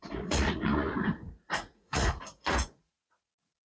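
Handling noise from a camera being picked up and turned around: rubbing and bumping with several dull knocks. The loudest knock comes about half a second in, and two more follow close together a little after two seconds.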